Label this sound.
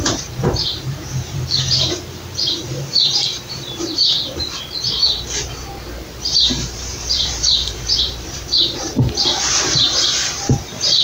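bird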